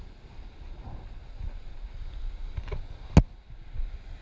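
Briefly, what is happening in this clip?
Waves breaking on rocks and wind on the microphone make a steady noisy rush. Four sharp knocks break it.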